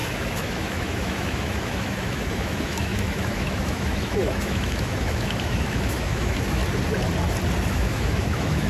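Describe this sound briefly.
Shallow creek water running over stones, a steady rush of flowing water.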